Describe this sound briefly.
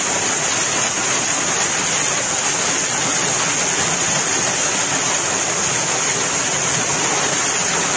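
Heavy hail pelting down without a break on parked cars and piled-up hailstones: a dense, steady rush of countless small impacts.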